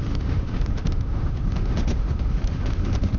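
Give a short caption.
Wind buffeting the microphone over the Yamaha XTZ Crosser 150's single-cylinder engine running steadily at highway speed, near 120 km/h.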